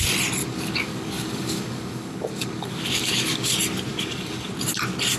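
Paper crinkling softly as hands handle a wrapped burger, in short scratchy bursts with a couple of small clicks near the end.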